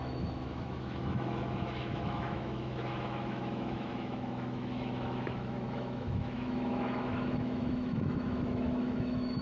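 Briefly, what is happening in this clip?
A steady, even-pitched engine drone, with scattered short knocks and clatters over it.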